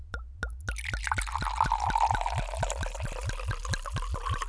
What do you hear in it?
Sound effects > Objects / House appliances
Close-up shot of a bottle pouring wine into a glass. Recorded with a Zoom H1essential
bottle, fill, glass, pour, pouring, wine